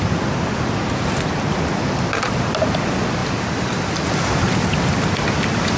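Water pouring from a plastic bottle into a plastic container in the second half, over a steady low rumble of wind. A few sharp clicks come about two seconds in.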